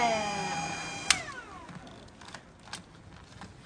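Cell phone jammer whining steadily from its cooling fan until a click about a second in switches it off. The whine then falls away in pitch over half a second as the fan spins down.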